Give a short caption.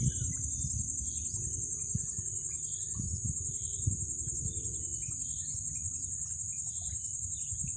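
Steady high-pitched drone of insects.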